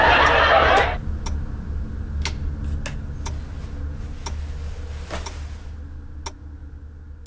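Television sound with chuckling and chatter, cut off abruptly about a second in as the set is switched off by remote. After that comes a quiet room with a low steady hum and scattered faint clicks.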